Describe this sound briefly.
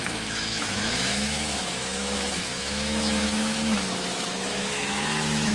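Two-stroke Stihl brushcutter engine under load while cutting thick grass and brush.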